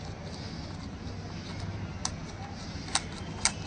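Small sharp plastic clicks from a DJI Mini 2 SE remote controller as its control sticks are screwed into place by hand: one at the start, one midway, and three in quick succession near the end, over a steady low background hum.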